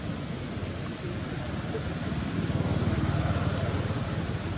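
Steady outdoor background noise, a low rumble with a hiss over it that swells slightly about halfway through.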